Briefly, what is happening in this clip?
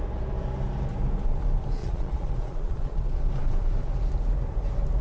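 Interior drive noise of a Mitsubishi L200 pickup on the move: a steady low rumble from its 2.5-litre four-cylinder turbodiesel and the tyres on a wet road.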